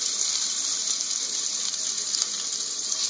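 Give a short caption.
Ginger-garlic paste, green chillies and whole spices (cumin seeds, cloves, bay leaf) sizzling steadily in hot oil in a stainless steel pan. A metal spatula stirs and scrapes the pan now and then.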